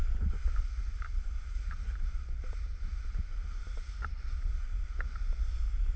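Wind rumbling on an action camera's microphone during a snowboard run through powder, with the board sliding on the snow and a few small scattered knocks.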